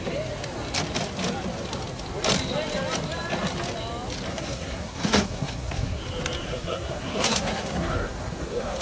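Clear acrylic raffle drum turned by hand, paper tickets sliding and tumbling inside, with sharp knocks and clatters of the drum every second or so; the loudest knock comes a little past the middle.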